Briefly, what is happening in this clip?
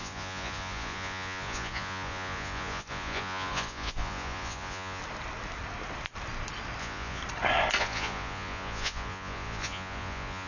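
Wood fire crackling in a small stainless camp wood stove: a steady hiss with sharp pops scattered irregularly throughout.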